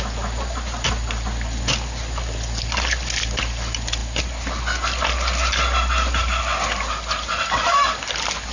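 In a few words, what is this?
chicken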